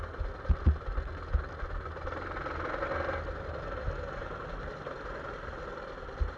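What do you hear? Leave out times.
Trike ridden fast over rough grass: a continuous rushing running noise that swells and fades, broken by irregular low thumps and jolts as the wheels hit bumps.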